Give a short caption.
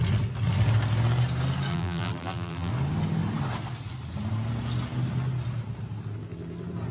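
Nissan sedan's engine and exhaust revving up and down again and again, each rev rising and falling.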